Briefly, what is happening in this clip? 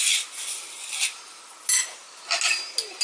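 A short piece of chainsaw chain scraped back and forth along the groove of a worn, freshly hammered chainsaw bar, metal rasping and clinking in short strokes as the groove is checked for tight spots.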